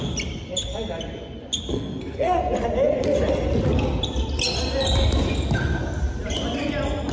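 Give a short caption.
Dodgeball practice in a gymnasium: a ball thudding on the hardwood floor again and again amid players' voices calling out, echoing in the large hall.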